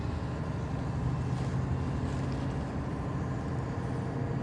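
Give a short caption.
Small electric drive motor and gearbox of a cardboard RC tow truck running as it pulls another truck.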